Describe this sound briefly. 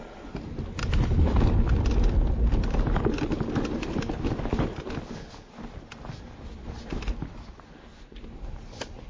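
Mountain bike riding down a rough dirt and rock trail: tyres rolling over the ground with a steady run of rattles and knocks from the bike, in surges of heavier rumble.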